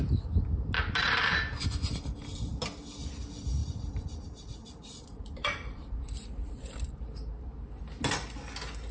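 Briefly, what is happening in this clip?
Irregular clinks and knocks of spoons and small dishes as palm jaggery pieces and cumin seeds are tipped into a food processor's plastic bowl of sesame seeds.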